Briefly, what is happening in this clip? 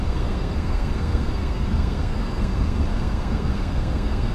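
Steady flight-deck noise of an Airbus A340-300 in flight on approach: an even rush of air and machinery over a deep rumble, with a faint steady high tone.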